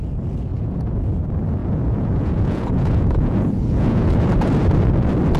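Wind rushing over the microphone of a skier's point-of-view camera during a fast downhill run through snow. It grows steadily louder as speed builds, with a few short clicks in the second half.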